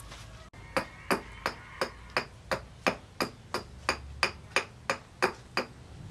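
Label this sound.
hand blade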